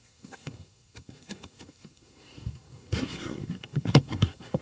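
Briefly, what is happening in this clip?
Cardboard box and packaging of a toy quadcopter being opened and handled: scattered clicks and knocks.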